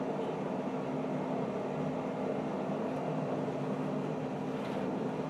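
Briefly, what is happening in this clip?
Pellet grill's combustion fan running with a steady hum while the grill is up to heat.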